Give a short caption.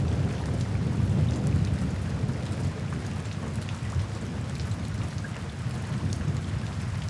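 Steady rain falling.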